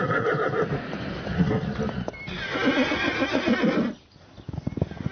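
Lipizzaner horses whinnying: two long, shrill calls, one at the start and another about two and a half seconds in, as mares and foals call after being separated for weaning. After a short break comes a quick, uneven patter of hoofbeats from a group of foals galloping.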